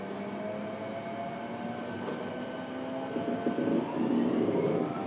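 Fukuoka City Subway 1000N series car running, heard from inside: the drive whine, several tones together, rises steadily in pitch as the train picks up speed. From about three seconds in, wheel-on-rail noise grows louder and rougher.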